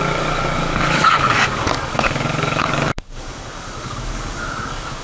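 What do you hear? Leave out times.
Motorcycle engine running while riding.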